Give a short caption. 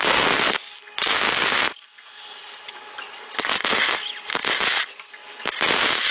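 Electric arc welding in short tack-welding bursts.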